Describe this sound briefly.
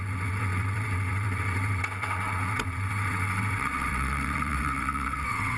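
DSP XK600 autocross car's engine heard onboard.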